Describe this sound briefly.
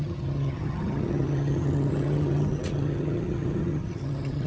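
Freightliner Classic XL semi truck's straight-piped diesel engine running under way.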